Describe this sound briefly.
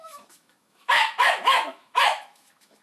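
Dog giving a falling whine.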